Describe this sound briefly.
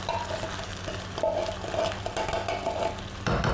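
Canned coconut milk poured into a hot wok of fried onions and spices, the pan sizzling.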